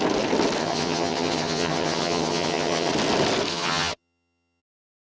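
Hail and heavy rain pelting a car's roof and windshield, heard from inside the car as a loud, dense, steady clatter. It cuts off dead about four seconds in, where the recording drops to silence.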